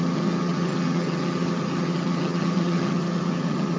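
Hot air rework station blowing, a steady hum with a low tone and a hiss of moving air, as solder under a surface-mount crystal is reflowed.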